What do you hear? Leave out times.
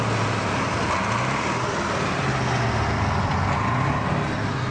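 KamAZ 5320 truck's V8 diesel engine running.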